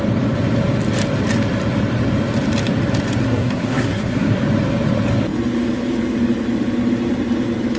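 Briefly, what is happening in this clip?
A plastic food bag crinkles and kitchen tongs click as fish cakes are pulled out.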